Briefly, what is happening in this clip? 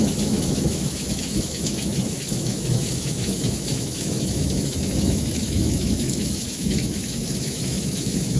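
Heavy rain pouring steadily, with runoff streaming off a roof edge.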